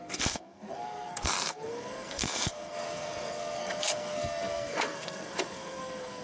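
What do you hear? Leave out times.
Three short crackling bursts of MIG tack welding on a steel cart frame.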